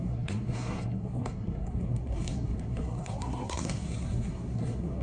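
A person biting into and chewing a chaffle sandwich close to the microphone, with a few sharp crunches from the waffle, the loudest about three and a half seconds in.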